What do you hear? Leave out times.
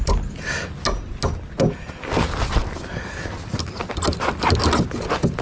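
A series of sharp knocks and clicks at irregular spacing.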